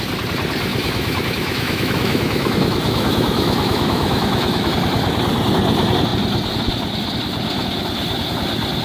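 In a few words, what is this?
thresher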